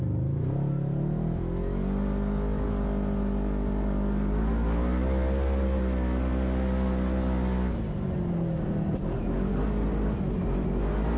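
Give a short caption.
Kawasaki Teryx KRX 1000 side-by-side's parallel-twin engine pulling under throttle, its pitch rising and falling as the driver accelerates and eases off along a dirt trail, heard from the driver's seat.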